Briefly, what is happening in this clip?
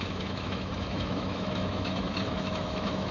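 Kubota DC-60 rice combine harvester running steadily while cutting, its engine and threshing machinery growing slightly louder as it comes closer.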